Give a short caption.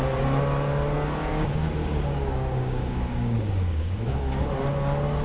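Peugeot 205 GTi rally car's engine heard from inside the cabin, revving hard with its pitch climbing and dropping back again and again as it works through the gears.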